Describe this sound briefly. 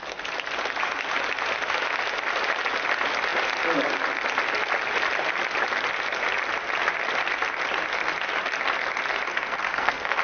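Audience applauding.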